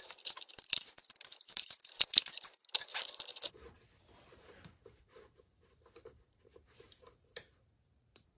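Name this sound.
impact wrench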